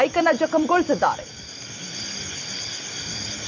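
A man's voice speaking Kannada until about a second in, then a steady night-time background of insects chirping in a continuous high-pitched drone over a hiss.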